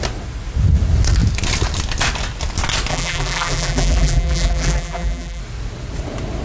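A foil trading-card pack wrapper being torn open and crinkled by hand, a crackling run of small tears and crinkles from about a second in until about five seconds in.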